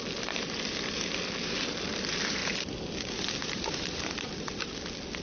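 Chopped green onions frying in hot oil in a pan to make scallion oil: a steady sizzle with frequent small crackling pops.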